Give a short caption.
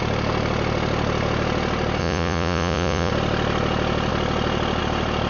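Pickup truck engine idling steadily while the truck camper backs slowly toward the boat trailer's hitch.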